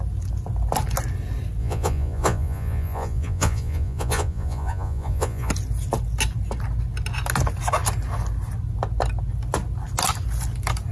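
Irregular small plastic clicks and ticks of a thin metal pry tool and fingers working the retaining tabs of a laptop keyboard to release it, with a louder click cluster near the end. A steady low hum runs underneath.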